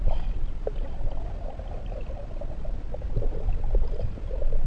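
Muffled water sloshing and bubbling, heard with the microphone underwater, over a steady low rumble.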